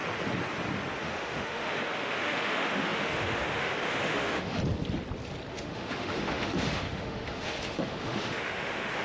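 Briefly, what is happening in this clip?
Small waves breaking and washing up a sandy beach in a steady hiss.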